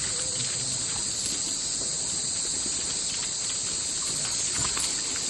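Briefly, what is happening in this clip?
Steady high-pitched chorus of insects droning without a break, with scattered faint clicks.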